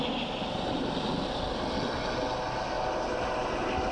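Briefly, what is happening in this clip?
Propeller aircraft flying low overhead, its engines and propellers giving a steady drone with a few held tones.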